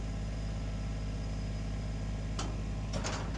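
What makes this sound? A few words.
tractor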